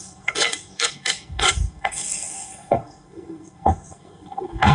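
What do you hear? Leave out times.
Wooden chopping board and knife scraping and knocking as chopped onion is tipped into a plastic bowl.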